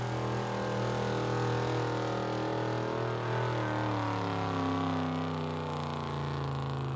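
A pulling pickup truck's engine held at high revs under load, its pitch sliding down a little partway through; the sound breaks off abruptly near the end.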